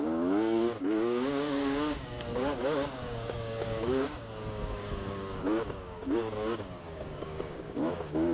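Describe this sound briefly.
Beta off-road dirt bike engine revving up and dropping back over and over as it is ridden hard over rough ground. The bike's chassis clatters and knocks over the bumps.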